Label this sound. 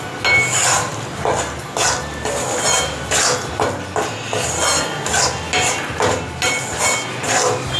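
spatula stirring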